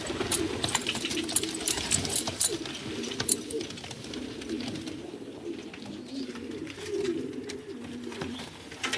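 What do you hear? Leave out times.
A loft full of domestic fancy pigeons cooing, many birds overlapping in a steady low murmur, with scattered light clicks.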